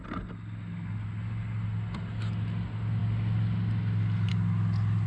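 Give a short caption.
A motor running nearby.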